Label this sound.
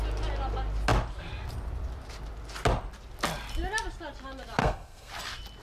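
sledgehammer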